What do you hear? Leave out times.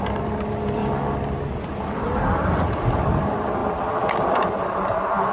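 Electric bike motor whining under way.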